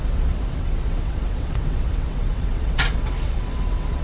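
Steady low hum of a running Cromemco System 3 on the bench, its fans and power supply. A single sharp click about three seconds in is a key being struck on the terminal keyboard to prompt the machine to boot. A faint steady high tone starts just after the click.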